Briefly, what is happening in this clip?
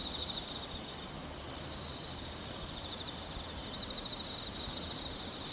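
Autumn insects singing at night: one continuous, high-pitched trill holds steady throughout.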